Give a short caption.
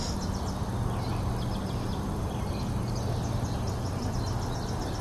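Steady low background rumble, with short runs of high, rapid chirps recurring throughout.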